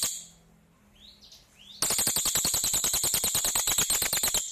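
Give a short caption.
Crested jay (cililin) giving loud, very rapid machine-like rattles in repeated bouts.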